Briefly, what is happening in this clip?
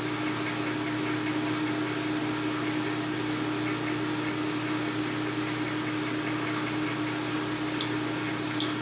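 Microwave oven running with a steady hum while it cooks a bowl of oats.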